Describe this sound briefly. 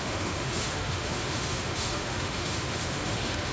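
Kitchen faucet running steadily, the stream splashing over pieces of saltfish being rinsed by hand and into a stainless steel sink.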